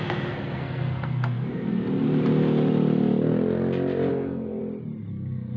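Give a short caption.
A motor vehicle engine running.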